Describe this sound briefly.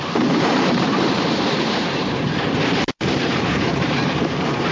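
Film soundtrack of a storm at sea: a steady rush of wind and breaking waves.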